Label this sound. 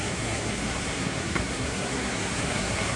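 creek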